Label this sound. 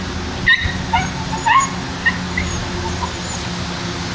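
dog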